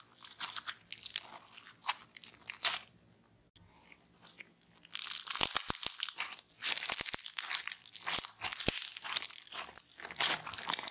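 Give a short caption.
Hands squeezing and kneading a white fluffy slime, making dense crunchy crackling and popping.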